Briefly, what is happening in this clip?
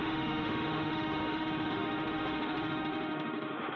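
A 1920s–early 1930s Jacobsen two-stroke reel-mower engine running steadily and well, its magneto driven through bevel gears.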